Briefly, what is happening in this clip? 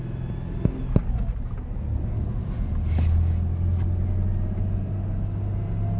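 Car engine heard from inside the cabin while driving through the gears, its pitch climbing in two long stretches of acceleration, with a tick audible between the gear shifts. Several short sharp clicks stand out along the way.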